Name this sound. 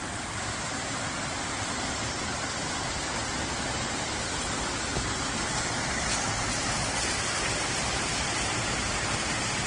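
stream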